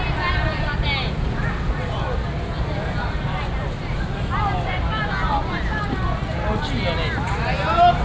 Chongqing Market, Banqiao Dist. - Traditional Taiwanese Markets
Traditional Taiwanese Markets, vendors peddling, traffic sound
Banqiao District, 重慶路290巷38號, 30 April 2017